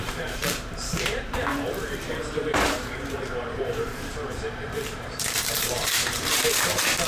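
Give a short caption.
Trading-card packaging being handled: a few sharp snaps and clicks of cardboard.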